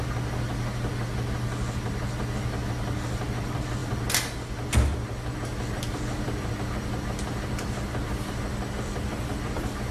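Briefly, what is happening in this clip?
Front-loading washing machines running with a steady low mechanical hum.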